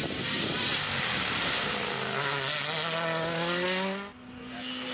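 Rally car passing at speed under full throttle: a loud rush of noise, then the engine note climbing steadily through the revs for about two seconds. The note cuts off sharply about three and a half seconds in, then comes back as a steady, higher tone.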